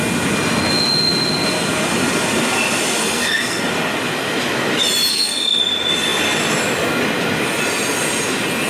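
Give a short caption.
Double-stack intermodal container train rolling past, its well cars rumbling steadily over the rails. Short high-pitched wheel squeals come and go throughout.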